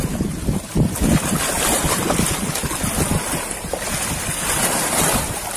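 Ocean surf: waves washing on the shore, their hiss swelling about one and a half seconds in and easing near the end, with wind buffeting the microphone.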